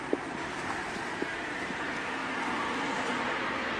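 Steady rushing outdoor background noise with a few faint, brief clicks.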